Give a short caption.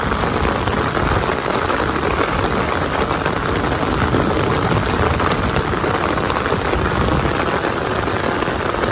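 Heavy rain falling steadily, an even hiss.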